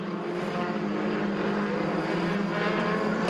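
Several touring-car engines running together in a steady, slightly wavering drone as a bunched queue of cars drives past at reduced pace under red flags.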